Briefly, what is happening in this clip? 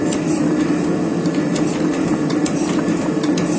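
Gas forge burner running with a steady roar while a steel billet held in tongs heats in the chamber.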